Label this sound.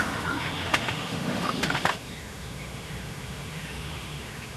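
outdoor ambience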